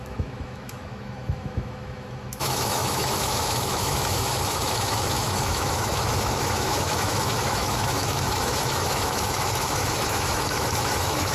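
Chicken in green masala gravy sizzling and bubbling in a pan: a steady sizzle that starts suddenly about two and a half seconds in and cuts off just before the end, after a quieter stretch with a few light clicks.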